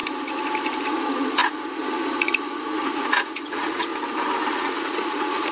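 Carrot grated on a metal box grater: a quick run of rasping strokes at first, then a few single knocks against the steel bowl, over a steady background hum.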